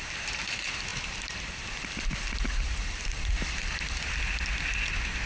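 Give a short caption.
Volkswagen Amarok pickup driving slowly off-road on a narrow dirt forest track.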